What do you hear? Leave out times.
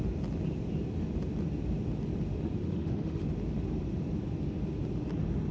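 Steady jet airliner cabin noise heard from a window seat during the climb after takeoff: the drone of the engines and the airflow, strongest in the low range, with a faint steady whine over it.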